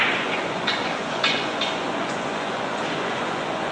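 Carom billiard balls clicking in a three-cushion shot: one sharp, loud click right at the start, then a few fainter clicks over the next two seconds.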